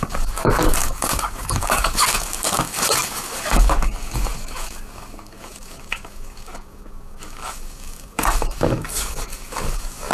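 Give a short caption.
Plastic shrink-wrap being torn off a sealed cardboard box of trading cards and crinkled in the hands.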